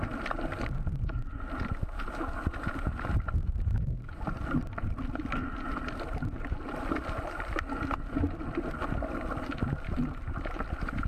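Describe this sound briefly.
Underwater noise as picked up by a camera held underwater: a steady, muffled rush and rumble with a constant hum and fine crackling.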